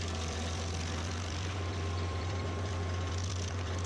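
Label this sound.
engine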